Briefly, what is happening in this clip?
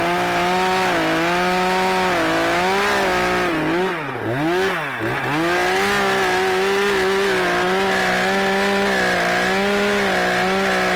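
Echo CS-590 Timberwolf two-stroke chainsaw with a 20-inch bar and full-chisel chain, running at full throttle while cutting through a large log.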